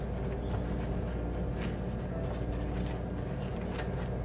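A steady low hum runs throughout, with a few faint light clicks about halfway through and near the end.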